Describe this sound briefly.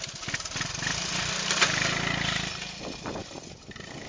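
Honda ATC185S three-wheeler's single-cylinder four-stroke engine running as it is ridden, growing louder as it approaches and rising and falling as it passes close.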